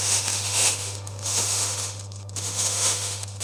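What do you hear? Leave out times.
Plastic wrapping crinkling and rustling as it is handled and pulled around a new amplifier.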